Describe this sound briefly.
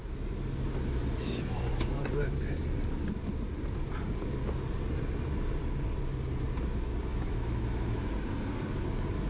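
A 4x4 driving on a dirt track: a steady rumble of engine and tyres from the moving vehicle, with a few faint rattles.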